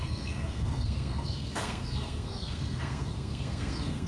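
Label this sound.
rooster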